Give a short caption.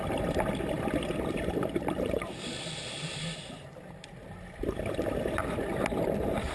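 Scuba diver breathing through a regulator, heard underwater through a GoPro Hero2 housing: long spells of gurgling exhaled bubbles with quieter pauses between, and scattered sharp clicks.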